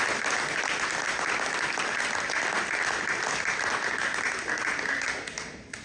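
Audience applauding, with many sharp individual claps, dying away near the end.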